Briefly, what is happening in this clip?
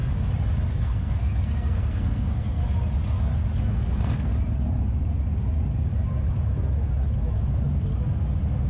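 Motorcycle engines running steadily with a deep, pulsing rumble, mixed with indistinct voices.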